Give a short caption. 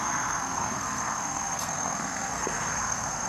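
A cricket trilling steadily on one high note, broken only by two brief gaps, with a few scattered clicks and knocks over it.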